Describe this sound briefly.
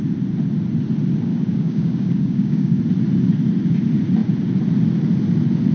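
Steady low rumbling background noise, even and unbroken, such as room or machine noise picked up by an open microphone on a video call.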